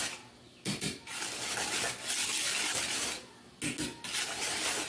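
Wire whisk stirring thick barbecue sauce in a mixing bowl: swishing strokes with short pauses, and two quick pairs of sharp taps of the whisk against the bowl, about a second in and again near four seconds in.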